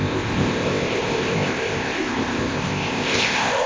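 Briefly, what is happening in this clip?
Grave Digger monster truck's supercharged V8 revving hard, its pitch repeatedly climbing and dropping as the truck drives and jumps over the dirt mounds.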